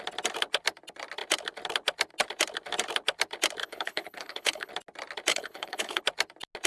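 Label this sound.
typewriter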